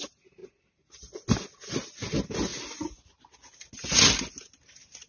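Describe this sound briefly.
A subscription box being torn open by hand.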